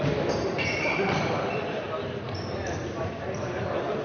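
Indoor futsal play on a wooden court: shoe soles squeak sharply on the floor several times, the ball knocks on the boards, and players' shouts echo around a large hall.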